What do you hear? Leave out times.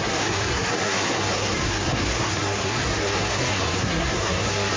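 Swollen, muddy canal water fed by the Sutlej river rushing and churning white through the arches of a masonry bridge: a loud, steady sound of fast water. Wind buffets the microphone with occasional low thumps.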